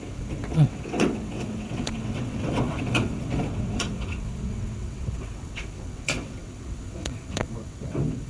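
Scattered sharp clicks and metallic taps as a screwdriver works a screw on a clothes dryer's sheet-metal top panel. The loudest click comes about two seconds in, with two more close together near the end.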